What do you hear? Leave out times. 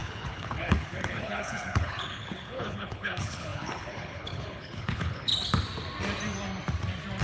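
Indoor pickup basketball: a basketball bouncing on a hardwood gym floor with repeated sharp knocks, sneakers squeaking in short high chirps, and players' voices calling out, all echoing in a large gym.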